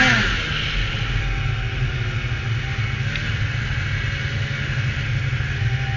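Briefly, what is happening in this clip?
Polaris SKS 700 snowmobile's two-stroke twin engine running at a steady cruise under the rider.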